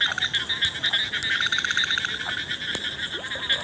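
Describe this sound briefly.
Steady background chorus of frogs calling in rapid pulsing trills.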